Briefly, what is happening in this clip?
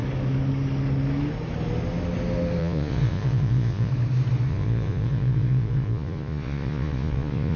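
A boat's motor running steadily.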